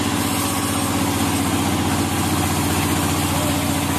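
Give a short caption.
Vertical band sawmill running steadily with its blade sawing lengthwise through a large log, a constant machine hum without breaks.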